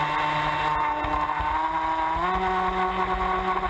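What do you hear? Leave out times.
Onboard sound of a Miss Geico RC catamaran running on the water: its electric motor whines, stepping and gliding up and down in pitch several times as the throttle changes, over a steady rush of water and spray.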